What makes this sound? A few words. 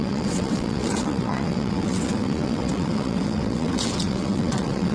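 car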